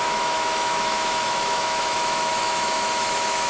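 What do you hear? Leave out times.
CNC Bridgeport milling machine cutting with a 1/4-inch end mill. The spindle and cut give a steady whine over the hiss of a mist-coolant spray aimed at the cutter.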